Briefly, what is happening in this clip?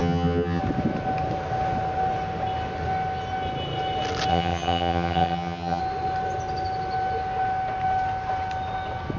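Level-crossing warning alarm sounding as one continuous high tone. Under it, the engines of motorcycles, cars and a truck swell as they pass close by several times.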